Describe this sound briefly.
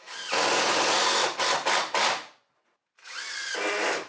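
Cordless drill driving screws into timber mezzanine joists: a few quick trigger blips.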